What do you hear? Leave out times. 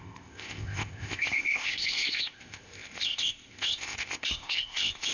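A caged myna chattering and calling: fast runs of clicks, strings of short chirps, and whistles that slide upward.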